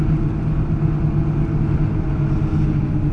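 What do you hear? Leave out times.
Snowmobile engine running at a steady trail-riding speed.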